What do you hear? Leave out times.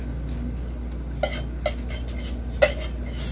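Sounds of a meal being eaten by hand.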